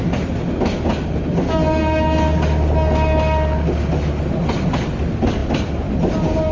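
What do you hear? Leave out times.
A diesel-hauled Bangladesh Railway passenger train passing close by, with a continuous rumble and clickety-clack of wheels and coaches.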